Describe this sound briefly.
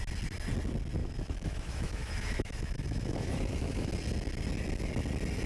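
Propeller-driven jump plane's engine running during boarding at the open cargo door, with heavy, irregular wind buffeting on the microphone.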